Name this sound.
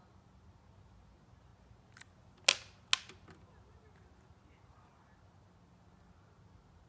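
remote control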